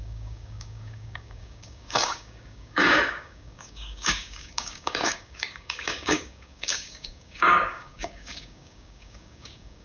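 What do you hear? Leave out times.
Clear store-bought slime squeezed and kneaded by hand, giving irregular sticky crackles and pops.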